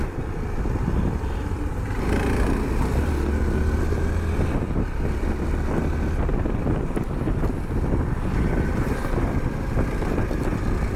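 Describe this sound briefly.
Motorcycle running in slow, heavy road traffic, with a steady rumble of the engines of surrounding vehicles.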